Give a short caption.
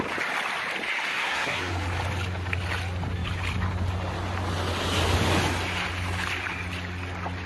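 Small waves washing onto a sandy beach, with wind on the microphone.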